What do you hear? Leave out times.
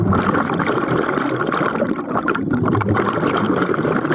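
Scuba diver's exhaled air bubbles rising, a dense, continuous bubbling and gurgling heard underwater.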